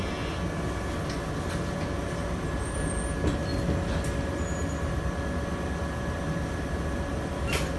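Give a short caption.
Interior running noise of a JR West 123 series electric railcar pulling away from a station and moving off, with steady motor tones over the rumble.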